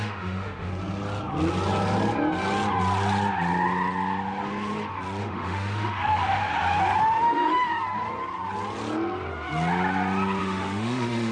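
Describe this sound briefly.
Cars spinning donuts: tires squeal without a break while the engines rev up and drop back again and again.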